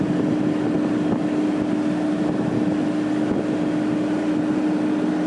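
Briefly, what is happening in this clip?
Massey Ferguson 1526 compact tractor's three-cylinder diesel engine running steadily at a fast, even speed of about 2,300 rpm, with a constant pitched hum.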